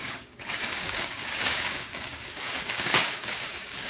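Clear plastic bag crinkling and rustling as a football wrapped in it is handled and pulled out, with a few sharper crackles.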